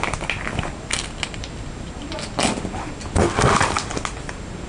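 Paper stickers rustling and crinkling as they are handled, with scattered light clicks and knocks; the loudest rustles come about two and a half and three and a half seconds in.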